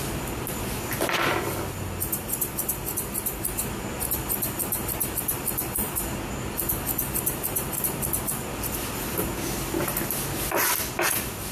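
Grooming scissors snipping in quick runs of crisp, light clicks as a Pomeranian's coat is trimmed. A few louder sharp sounds break in, once about a second in and twice close together near the end.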